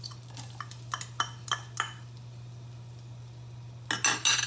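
A metal spoon ticks about eight times against a cast iron skillet as minced garlic is knocked into melted butter. Near the end there is a short, loud clatter of utensils.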